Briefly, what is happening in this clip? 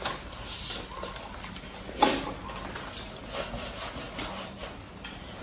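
Close-miked eating of a seafood boil: quiet chewing and wet smacks.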